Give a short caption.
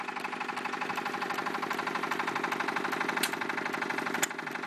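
Moteur Japy 12E vertical open-crank hit-and-miss engine running under its governor, driving a wine pump.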